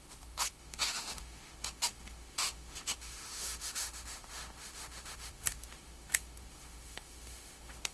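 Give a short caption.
Thin paper tape being laid along notebook pages and trimmed with a craft knife: faint rustling and scratching on paper, with a few sharp little clicks and taps.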